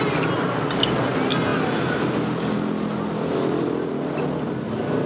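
Steady road traffic noise, with a few light clinks of metal cutlery against a ceramic soup bowl about a second in.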